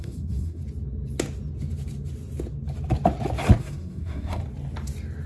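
Eyeshadow palettes being handled and fitted back into their box: soft rustling and sliding with a few sharp clacks, the loudest about three and a half seconds in.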